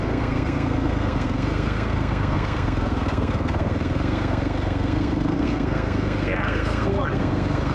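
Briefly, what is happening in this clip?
Honda CRF450RL's single-cylinder four-stroke engine running while the bike is ridden, its note rising and falling with the throttle.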